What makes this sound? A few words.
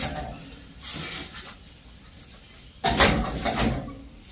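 scrap metal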